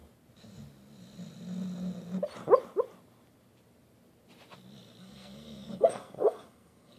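Sleeping dog barking in a dream: a low growl builds up, then two short yipping barks about three seconds in, and another low growl with two more yips near the end.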